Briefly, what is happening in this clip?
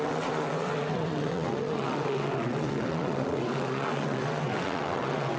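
Semi-late model dirt track race cars' V8 engines running hard and loud, the engine pitch rising and falling again and again as they lap the oval.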